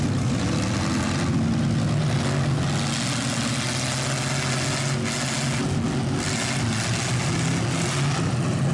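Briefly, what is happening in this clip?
Several demolition-derby pickup trucks' engines revving up and down at once, their pitches rising and falling over one another, with a few sharp knocks of trucks crashing together.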